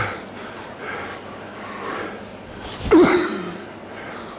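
A man's short, loud effort grunt, falling in pitch, about three seconds in, as a kettlebell is heaved up over a high bar.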